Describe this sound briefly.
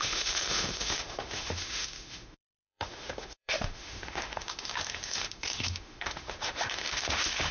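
Crinkling and rustling of foil-wrapped trading-card packs and the cardboard hobby box as the packs are pulled out and handled, with sharp clicks and crackles throughout. The sound cuts out completely for brief moments a few times.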